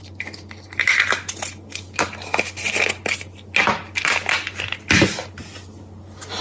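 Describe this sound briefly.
Plastic supplement containers handled on a countertop: lids clicking, bottles knocked and set down, and small hard pieces clattering as they are shaken out, in irregular sharp clicks and short rattles. A steady low hum runs underneath.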